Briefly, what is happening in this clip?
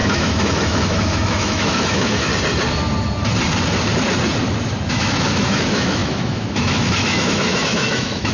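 Double-stack intermodal container cars of a freight train rolling past close by at speed, a continuous loud rumble and clatter of wheels on rail.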